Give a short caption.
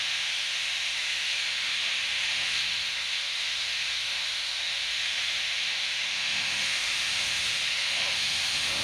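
YesWelder MP200 plasma cutter torch cutting steel plate: the steady, loud hiss of the compressed-air plasma arc.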